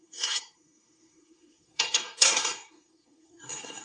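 A steel spoon clinking and scraping against a pot of milky tea as it is stirred, in a few short bursts, the loudest a little past the middle. A faint steady hum runs underneath.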